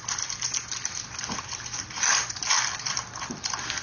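Plastic snack wrappers crinkling as they are pulled open by hand, a dense rustle with two louder crackles a little past halfway.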